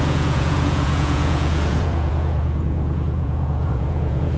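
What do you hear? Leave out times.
A motor vehicle's engine running steadily, with a deep hum.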